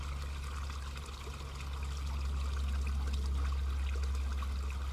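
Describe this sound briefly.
Low, steady rumble of an electric railcar of the Fukui Railway Nanetsu Line.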